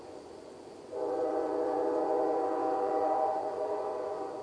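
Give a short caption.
Freight train's locomotive horn sounding a chord of several notes.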